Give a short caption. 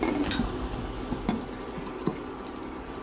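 Liquid boiling in a cooking pot, with scattered clicks and taps of a utensil against the pot.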